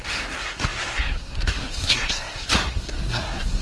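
Snow crunching and swishing in irregular strokes, with wind rumbling on the microphone; it grows louder about a second in.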